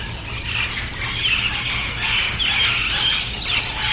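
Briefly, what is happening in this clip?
A dense, unbroken chatter of many small caged parrots, budgerigars and lovebirds, chirping and squawking all at once.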